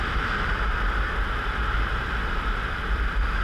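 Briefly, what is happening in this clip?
Airflow buffeting the microphone of a camera on a paraglider in flight: a steady low rumble with a hiss of rushing air.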